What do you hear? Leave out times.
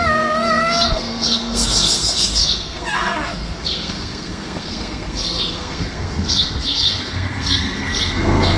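Calico cat meowing: two long drawn-out meows.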